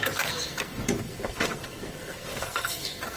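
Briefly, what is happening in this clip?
Scattered plastic clicks and scrapes as a Honda City's tail lamp bulb socket is gripped and twisted anticlockwise to free it from the rear light cluster.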